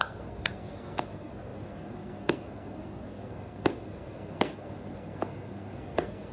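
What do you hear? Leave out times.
About ten sharp taps or clicks close to the microphone at uneven spacing, over a steady low hum.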